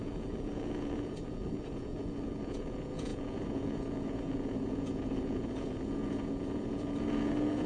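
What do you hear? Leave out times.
Naturally aspirated 2.7-litre BMW M20 straight-six in an E21 race car, heard from inside the cabin, pulling hard under full throttle.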